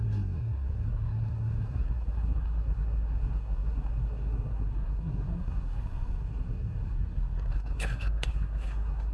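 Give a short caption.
2005 Chevrolet Impala 9C1's 3.8-litre V6 and road noise from inside the cabin while driving, a steady low rumble with the engine note rising and falling as the car speeds up and slows.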